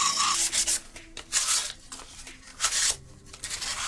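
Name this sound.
rotary tool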